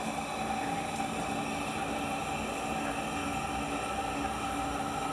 Inside the men's restroom at Haslet Station - the sound of water at the urinals
soundmap international:
social ambiences, topographic field recordings